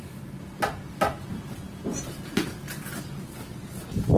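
A handful of short, sharp taps and footfalls, irregularly spaced, as a backyard cricket bowler runs in to bowl; just before the end a loud, rough burst of noise starts.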